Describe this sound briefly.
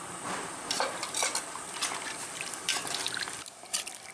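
A metal ladle stirring a thin, watery curry of goat intestine in a large aluminium pot, with liquid sloshing and repeated sharp scrapes and clinks of the ladle against the pot.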